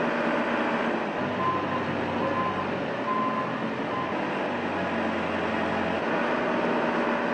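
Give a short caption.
Heavy machinery running: diesel engines of an excavator and a dump truck at work.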